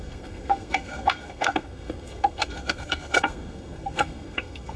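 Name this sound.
knife on wood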